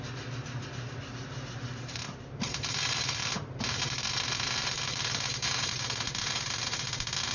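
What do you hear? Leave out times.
A MIG welder's arc crackling and sizzling as a new exhaust tip is welded onto a truck's tailpipe.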